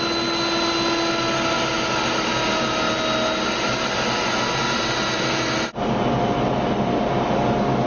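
Table-mounted router running at full speed with a bearing-guided pattern bit shaping a wooden door rail against a template: a steady high whine over the rasp of the cut. It breaks off for an instant about two-thirds of the way through and resumes at once.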